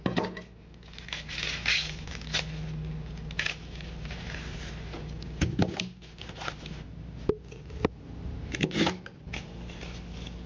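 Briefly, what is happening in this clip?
A large kitchen knife chopping through ears of fresh corn in their husks, with sharp knocks of the blade reaching the cutting mat on the countertop. Between the cuts come the rustling and tearing of green husks being stripped off the cobs.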